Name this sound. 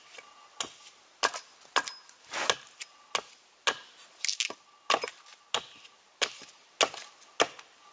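hatchet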